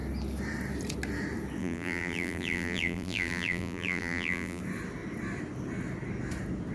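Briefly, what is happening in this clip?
A bird calling.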